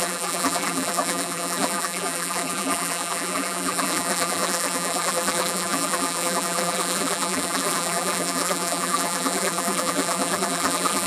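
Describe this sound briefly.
Screw conveyor running: its electric motor and auger turning with a steady mechanical whir and high hiss, with small rattles as loose material is fed into the hopper.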